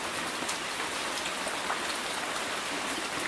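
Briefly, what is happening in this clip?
Steady rain falling through foliage, with single drops hitting leaves as sharp ticks every so often.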